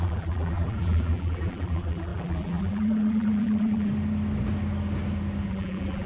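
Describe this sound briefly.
Alexander Dennis Enviro400 double-decker bus heard from inside the lower deck: its diesel engine drones steadily under road noise.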